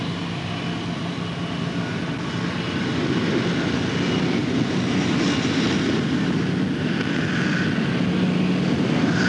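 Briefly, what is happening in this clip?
Jet airliner passing low over a runway.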